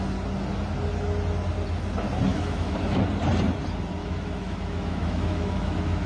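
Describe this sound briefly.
Hitachi crawler excavator's diesel engine running steadily under work, with a few sharp clatters of rock and the steel bucket as it digs and dumps loads into a dump truck.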